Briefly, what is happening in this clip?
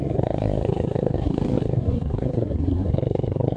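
Yamaha Raptor 700 ATV's single-cylinder four-stroke engine running under changing throttle while riding a rough dirt trail, with a few sharp knocks from the quad bouncing over bumps.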